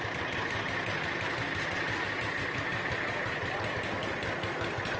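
Lanz Bulldog's single-cylinder hot-bulb two-stroke engine running steadily with a quick, even chugging beat.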